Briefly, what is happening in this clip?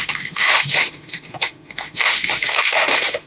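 Plastic wrapping crinkling and tearing, with cardboard rustling, as a sealed Upper Deck hockey card box is unwrapped and opened by hand. It comes in uneven bursts: a few short crackles.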